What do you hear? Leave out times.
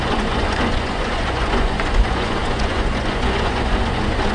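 Steady rain falling on a window pane.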